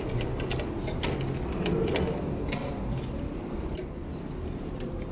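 Bicycle ticking and clicking as it rolls, irregular sharp clicks over a steady low rumble of road and wind noise.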